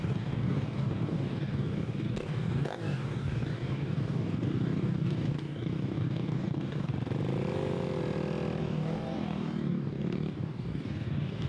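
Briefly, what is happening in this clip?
Several motocross bikes running together, idling and revving as they pull away one after another, the engine pitch rising and falling with each blip of the throttle. A few sharp clacks cut through now and then.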